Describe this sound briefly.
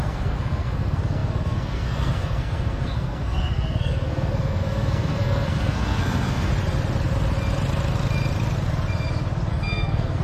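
Steady low rumble of wind and road noise from riding along a town street among traffic.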